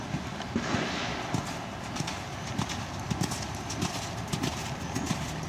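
A horse's hooves thud onto a sand arena as it lands after a jump about half a second in, then its hoofbeats go on in a cantering rhythm on the soft sand footing.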